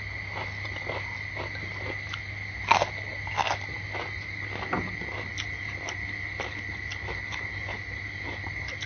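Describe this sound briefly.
People eating boiled balut eggs at a table.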